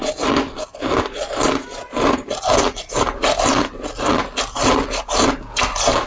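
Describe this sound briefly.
Close-miked biting and chewing of a chunk of packed shaved ice.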